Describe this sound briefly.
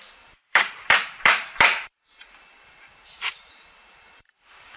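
Hand-sawing through a wooden plank in two long rasping runs.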